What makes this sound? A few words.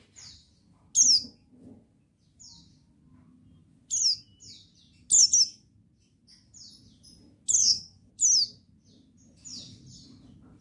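white-eye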